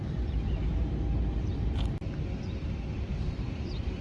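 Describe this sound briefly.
Outdoor ambience.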